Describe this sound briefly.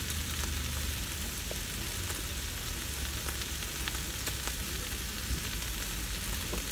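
Meat sizzling steadily on a hot grill pan over a portable gas burner.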